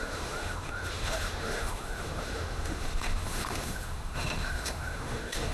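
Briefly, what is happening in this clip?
Pickaxe knocking and scraping in loose soil as earth is pulled back into a hole, with scattered thuds of dirt.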